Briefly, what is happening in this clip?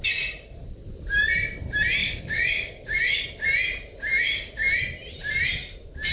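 Male golden pheasant calling.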